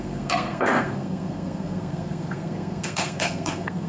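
Chicken egg cracked against a glass mixing bowl: a few sharp taps, the loudest about a second in, then several quicker, lighter clicks of eggshell against the glass near the end.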